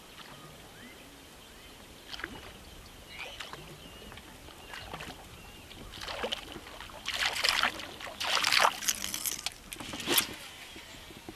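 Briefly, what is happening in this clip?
Small boat on calm lake water, with scattered knocks and light splashes.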